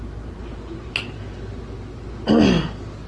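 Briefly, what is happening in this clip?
Eating sounds: a few sharp clicks and smacks.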